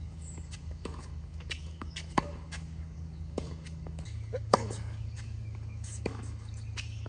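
Tennis ball being struck by rackets and bouncing on a hard court during a rally: a series of sharp, irregularly spaced pops, the loudest about two and a half and four and a half seconds in.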